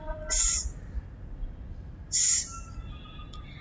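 A woman's voice making the phonics sound of the letter S: two short hissed "sss" sounds, just under two seconds apart.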